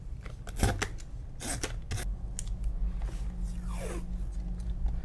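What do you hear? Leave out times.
Paper sticker sheets being handled and peeled: rustling, crinkling and tearing sounds with many small sharp clicks and taps throughout.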